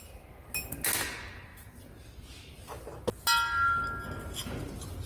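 Metal clinks and knocks from loose pieces of a pressed-out wheel bearing being handled in a steel tube on a hydraulic press bed. A sharp knock comes about half a second in, and a ringing metal clank about three seconds in.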